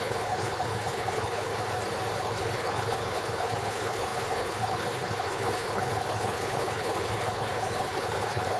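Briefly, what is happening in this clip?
Chizu Express HOT7000 diesel railcar's engines idling steadily beside the platform.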